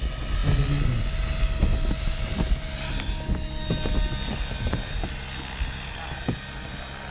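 Radio-controlled 3D aerobatic helicopter in flight: a steady buzz from its motor and rotor blades, with scattered short clicks through it. The sound grows quieter from about four and a half seconds in.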